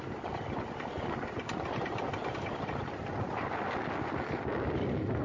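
Open electric tourist cart driving along a concrete bridge: steady rattle and road noise from the tyres and body, with small clicks throughout. It gets louder about four and a half seconds in.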